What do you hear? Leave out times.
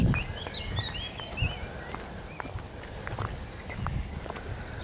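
Outdoor ambience.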